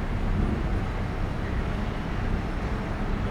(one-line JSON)
{"title": "Poznan, Jerzyce, at the office, small larder - out of the window of small larder", "date": "2013-07-18 08:44:00", "description": "street ambience recorded from a small window in a back room in the office. heavy traffic, cars, trams, all trains heading north and east swing on the tracks nearby", "latitude": "52.41", "longitude": "16.91", "altitude": "73", "timezone": "Europe/Warsaw"}